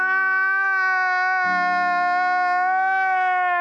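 A man crying in one long, unbroken wail, held at nearly the same pitch.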